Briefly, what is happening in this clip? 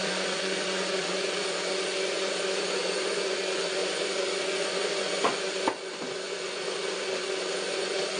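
NutriBullet personal blender motor running steadily at full speed, blending a smoothie, with a steady hum.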